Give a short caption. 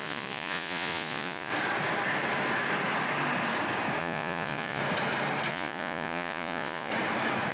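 Ice resurfacing machine's engine running steadily, a low hum under a constant hiss.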